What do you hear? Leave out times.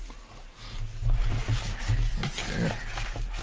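Hands handling a small cardboard trading-card box, lifting and sliding its lid off, with rubbing and a few light knocks.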